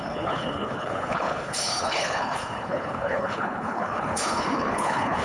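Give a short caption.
Longsword blades clashing during sparring: a run of sharp metallic strikes at irregular intervals, several of them ringing briefly after contact.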